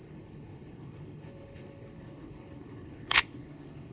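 A single sharp camera shutter click about three seconds in, over a steady low background rumble.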